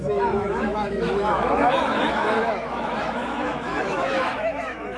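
Many people talking at once in a crowded room: loud, overlapping chatter in which no single voice stands out.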